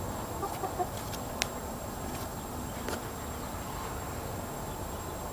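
A chicken giving a few short, soft clucks about half a second in, followed by a couple of faint clicks.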